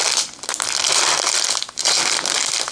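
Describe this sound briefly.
Small clear plastic bags of diamond painting drills crinkling as a bundled stack of them is handled and turned over, in spells with a few brief pauses.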